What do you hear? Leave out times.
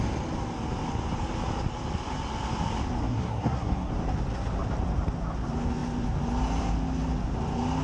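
Dirt oval race car's engine running hard, heard from inside the cockpit, its pitch rising and falling over and over with the throttle, under heavy road and wind noise.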